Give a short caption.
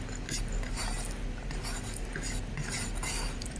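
Close-up chewing and wet mouth clicks of someone eating rice and curry with their fingers, with occasional clinks of fingers and food against a ceramic plate. A steady low hum runs underneath.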